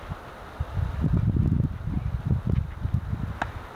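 Tennis ball struck by a racket at the very start, then gusts of wind buffeting the microphone as a loud low rumble through the middle, and a fainter, sharp ball impact near the end.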